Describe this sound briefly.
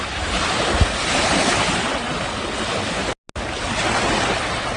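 Small waves breaking and washing up a sandy beach.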